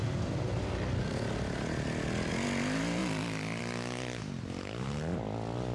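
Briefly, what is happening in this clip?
Several sidecarcross racing outfits' engines revving hard, the pitch climbing and dropping again and again as they accelerate, shift and back off around the motocross track. More than one engine is heard at once.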